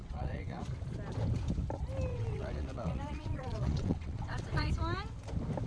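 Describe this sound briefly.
Wind buffeting the microphone out on open water, a steady low rumble, with voices talking now and then.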